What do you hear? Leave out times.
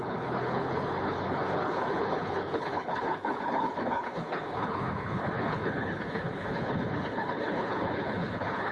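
Railroad motor car running down the track at speed: a steady mix of its two-stroke engine and steel wheels rolling on the rails, heard from on board.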